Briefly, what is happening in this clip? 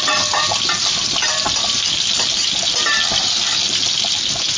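Meatballs sizzling steadily as they fry in a pan, with a wire whisk scraping and clicking against a steel saucepan as a sauce is stirred.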